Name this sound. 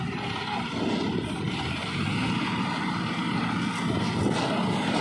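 crane engine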